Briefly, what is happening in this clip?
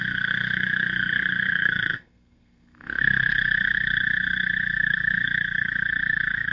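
Night chorus of trilling frogs, a steady high-pitched trill over a lower hum.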